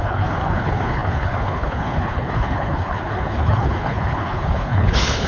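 Wind buffeting the microphone over the distant rumble of a plane climbing out after takeoff, with a short hiss about five seconds in.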